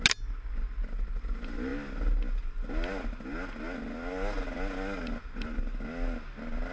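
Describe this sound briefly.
Off-road dirt bike engine revving up and falling back again and again as the bike is ridden hard along a rough woods trail, with the clatter of the bike over the ground.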